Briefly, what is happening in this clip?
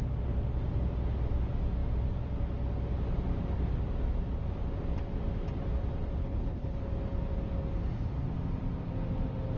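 Scania R410 truck's 13-litre straight-six diesel running steadily on the road, a continuous low rumble with road noise. A faint whine slowly falls in pitch.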